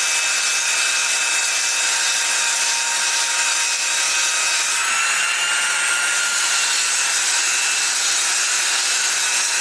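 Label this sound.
belt polisher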